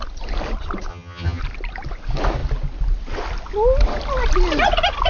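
A run of short rising-and-falling animal calls about three and a half seconds in, over a steady low rumble and the wash of shallow water.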